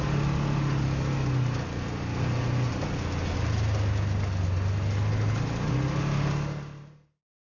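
Side-by-side UTV engine running while driving through snow, heard from inside the cab. The engine note drops about one and a half seconds in, runs lower through the middle and climbs again near the end, then cuts off suddenly.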